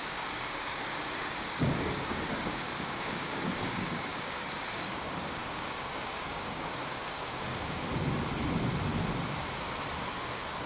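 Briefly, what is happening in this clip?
Heavy rain falling steadily through a thunderstorm.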